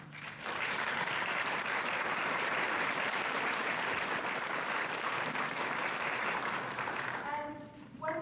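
Theatre audience applauding: the clapping swells about half a second in, holds steady, and dies away near the end.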